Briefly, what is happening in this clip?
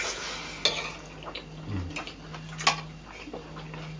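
A metal spoon clinking and scraping against metal plates of rice during eating.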